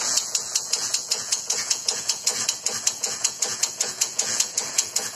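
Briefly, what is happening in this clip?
Oil dispensing pump on a meter test bench running while 5 litres of oil flows through the preset oil meter.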